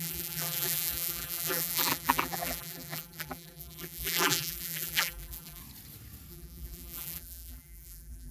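Hands splashing and rustling in shallow rice-paddy water as a small fish is let go, with a few short, sharp splashes between about one and a half and four and a half seconds in, over a steady low wind rumble on the microphone.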